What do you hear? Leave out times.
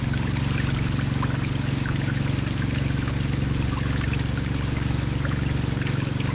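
Steady running, trickling water from a backyard pond.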